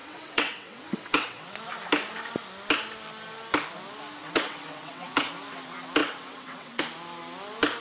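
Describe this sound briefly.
Axe head pounding a felling wedge into the cut of a big tree.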